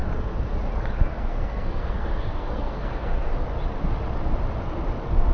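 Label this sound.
wind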